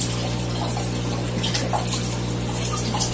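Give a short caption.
Aquarium water bubbling and trickling over a steady low hum from the tank's pump.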